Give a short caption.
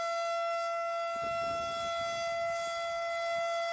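Federal Signal Thunderbeam RSH-10 outdoor warning siren sounding a steady alert tone for a scheduled test: one unbroken pitch held without rising or falling, its loudness swelling and easing slightly.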